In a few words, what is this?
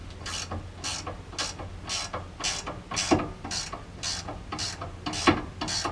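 ratchet wrench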